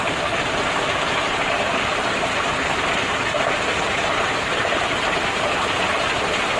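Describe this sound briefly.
Small stream's water splashing and trickling steadily.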